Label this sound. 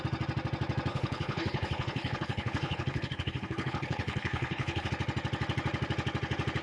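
boat engine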